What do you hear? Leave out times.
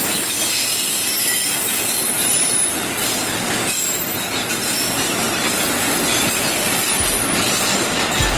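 Container freight train rolling past: a steady rumble and clatter of flat wagons' wheels on the rails, with a thin high squeal of wheels against the rail.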